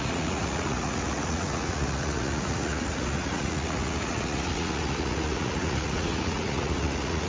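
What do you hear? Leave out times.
Water spilling over a curved concrete dam spillway and crashing into whitewater below.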